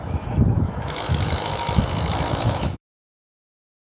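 Motorcycle riding along a street: engine and road noise, louder from about a second in, cut off suddenly near the end.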